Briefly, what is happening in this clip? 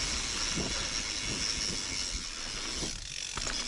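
Mountain bike riding fast down a dirt trail: wind buffeting the mic over a steady rush of tyres on dry, loose dirt, with frequent knocks and rattles from the bike over bumps.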